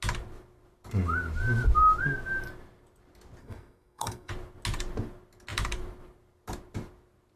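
Someone whistling a short phrase of a few notes about one and a half seconds in, among scattered clicks and taps of a computer keyboard.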